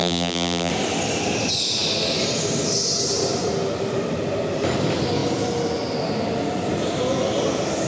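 Go-kart driving on the track, its motor running steadily while the tyres squeal in short bursts through the corners, the loudest about one and a half and two and a half seconds in.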